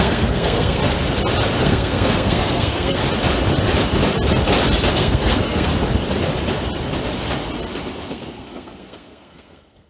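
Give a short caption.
Passenger train running on the line, heard from inside a carriage near an open door: a steady rumble and rush with wheels clattering over the rail joints.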